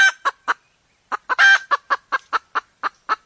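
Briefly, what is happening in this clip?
Female red junglefowl cackling.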